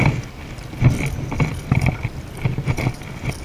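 Small choppy waves slapping against a kayak hull, with irregular knocks on the hull. The loudest knock comes about a second in.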